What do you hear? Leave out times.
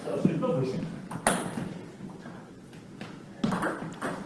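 Table tennis ball clicking off paddles and the table. A few scattered hits come first.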